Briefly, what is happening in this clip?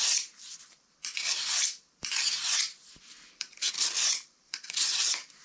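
Steel knife blade being sharpened by hand on a sharpening stone: two runs of fast, even back-and-forth scraping strokes.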